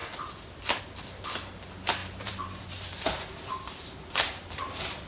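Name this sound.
paper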